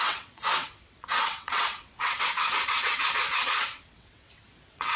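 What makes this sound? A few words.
sandpaper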